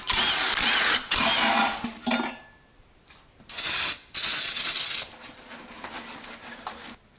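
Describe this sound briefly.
Milwaukee cordless ratchet spinning in several short bursts as it unbolts the oil pickup tube.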